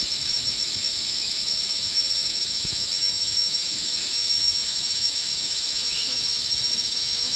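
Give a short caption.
Steady, high-pitched chorus of forest insects, unbroken throughout.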